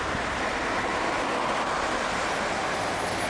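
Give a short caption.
Street traffic.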